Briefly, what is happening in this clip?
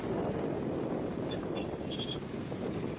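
Road traffic and wind rushing past while riding along a city road among motorcycles, a steady low rumble.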